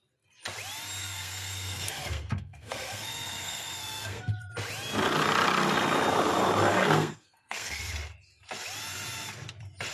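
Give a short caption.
Cordless drill boring holes into the refrigerator's inner liner. It runs in several short bursts, its motor whining up in pitch at each start.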